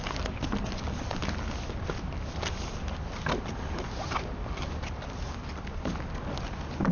Soundscapes > Indoors
Inside Niemeyer's Dome (Tripoli - Lebanon)
Recorded in Tripoli (Lebanon). 2016. Sony PCM D50 <3
ambient, creepy, experimental, Niemeyer, voice, weird